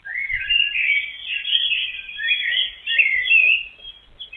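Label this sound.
songbird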